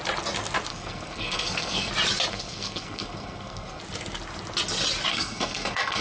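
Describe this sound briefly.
Metal ladle clinking and knocking against a steel bowl and cooking pot as potato chunks are ladled into a stew cooking over a wood fire, with a steady low sizzle beneath.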